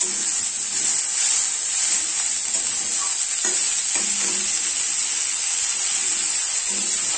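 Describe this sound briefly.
Chopped bitter greens and vegetable pieces sizzling in a kadai with a steady hiss, stirred by a metal spatula that scrapes the pan now and then.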